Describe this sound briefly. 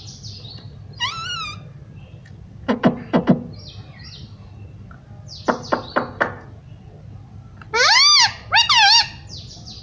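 Indian ringneck parakeet calling: a few rising-and-falling calls.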